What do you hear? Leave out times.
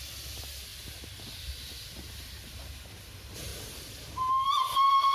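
Dutch-era steam locomotive B 5112 hissing as it vents steam from its cylinder drain cocks.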